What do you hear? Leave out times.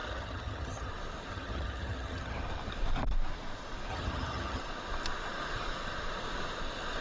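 Surf washing over the sand and wind buffeting the microphone.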